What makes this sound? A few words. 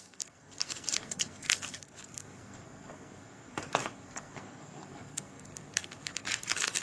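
handling noise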